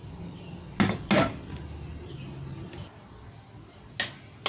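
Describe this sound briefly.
Metal spoon clinking and scraping against a stainless-steel pot while curry is served into a ceramic bowl.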